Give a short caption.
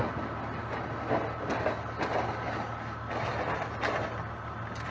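A steady low engine hum under a series of irregular knocks and cracks, like material splintering or being crushed.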